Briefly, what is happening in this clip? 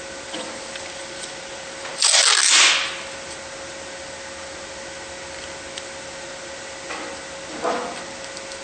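Green painter's masking tape being pulled off the roll and torn, in short rips.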